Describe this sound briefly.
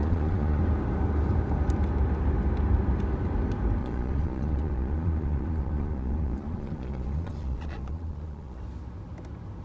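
A BMW car driving, heard from inside the cabin: engine and road rumble build as it pulls away, hold steady for most of the time.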